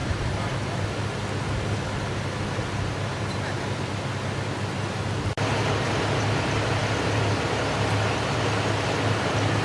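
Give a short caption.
Engines of parked emergency vehicles idling: a steady low hum.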